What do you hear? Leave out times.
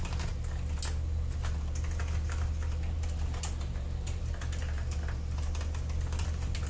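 Typing on a vintage Alps keyboard with reed-switch keys ("Super Alps").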